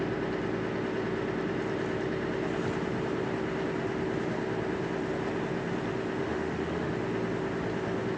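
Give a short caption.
Water taxi's engine running steadily under way, a low droning note over a rush of wind and water; the note shifts a couple of times.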